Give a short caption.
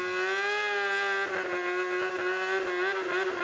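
Sport-bike engine held at high revs during a smoky burnout, the pitch dipping and climbing back a few times.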